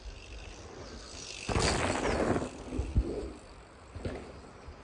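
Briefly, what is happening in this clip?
Mountain bike on a dry dirt forest trail.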